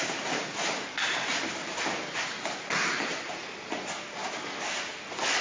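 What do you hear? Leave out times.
Clothed arms rubbing and smacking against each other and feet shuffling on a gym mat during Wing Chun chi sau (sticky hands) drilling: soft, irregular swishing.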